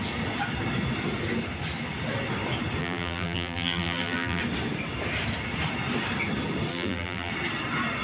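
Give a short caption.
A freight train of Eanos open wagons rolling past at close range: a steady loud rumble of wheels on rail, with irregular clicks as the wheels cross rail joints.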